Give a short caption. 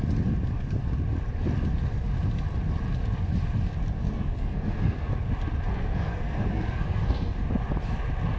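Steady rush of wind over the microphone together with road noise from a moving ride, unbroken throughout, with faint steady tones underneath.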